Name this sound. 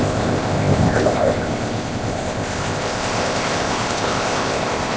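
water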